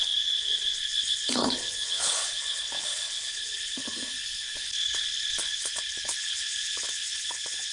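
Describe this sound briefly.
Steady high-pitched chorus of insects, several pitches droning together, some of them pulsing, with occasional clatter and scraping from handling things nearby.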